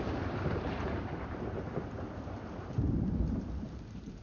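Thunderstorm: a thunderclap rumbling away over heavy rain, a second low roll of thunder about three seconds in, and the storm fading out near the end.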